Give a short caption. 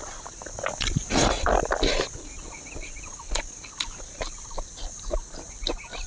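Close-up eating sounds: chewing and lip smacks.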